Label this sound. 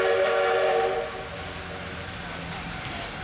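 train horn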